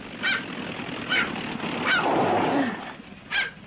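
Small dog yapping: about six short, high-pitched yaps roughly a second apart, the last two closer together. Underneath, a car engine runs steadily and fades out past the middle.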